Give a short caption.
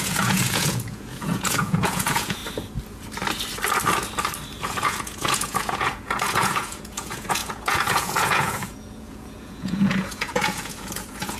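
Plastic toy trucks being handled, pushed and set down among a pile of wrapped candy sticks on a wooden floor: irregular clattering and rustling in bursts, with short lulls in between.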